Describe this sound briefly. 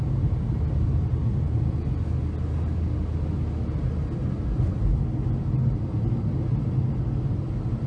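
Car driving on a road: a steady low rumble of engine and tyre noise whose hum shifts with speed.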